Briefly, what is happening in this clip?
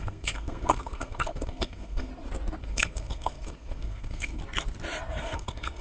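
A person biting and chewing food close to the microphone: irregular wet mouth smacks and small crunchy clicks.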